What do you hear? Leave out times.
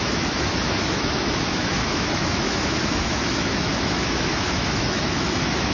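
A waterfall swollen with muddy floodwater after heavy rain, pouring over a rock ledge into churning white water: a loud, steady, deep rushing noise.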